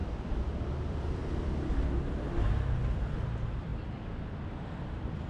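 City street traffic noise, a steady low rumble with a vehicle passing near the middle.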